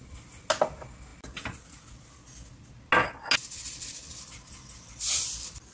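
Kitchen handling sounds around an earthenware pot of steamed egg: a few light clinks, then two sharp clicks a little under half a second apart, which are the loudest, and near the end a brief shaking hiss as a shaker sprinkles seeds over the cheese topping.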